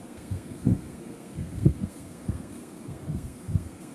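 Whiteboard being wiped with a board eraser, each stroke knocking the board with a dull low thud, about ten irregular thuds in all.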